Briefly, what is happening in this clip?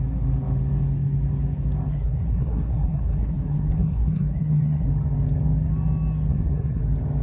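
Boat engine running steadily with a low, even hum over a rumble.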